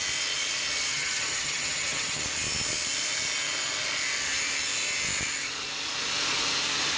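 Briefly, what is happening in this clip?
Stanley angle grinder with an abrasive cutting disc cutting through a steel bar, a loud, steady grinding.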